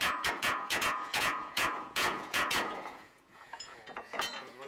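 Hammer blows on the steel drive sprocket and shaft of a Claas Rollant 46 baler roller: about eight even strikes in under three seconds, each with a short metallic ring, knocking the sprocket loose to get at a failed roller bearing. After that come a few light metal clinks.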